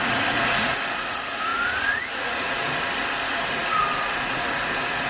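Metal lathe running with a boring bar cutting into an OHC motorcycle engine's aluminium crankcase, enlarging the cylinder opening for a bigger bore. The machining noise is steady, with a brief rising whine about one and a half seconds in.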